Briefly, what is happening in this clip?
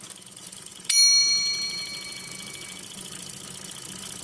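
Homemade soda-can Stirling engine starting to run.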